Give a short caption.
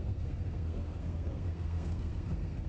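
Steady low rumble of a car's engine and tyres heard from inside the cabin while it drives along a street.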